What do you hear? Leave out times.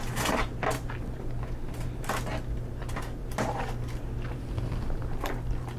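Irregular small clicks and crackles of cooked king crab leg shells and foil being handled as meat is picked out, with chewing.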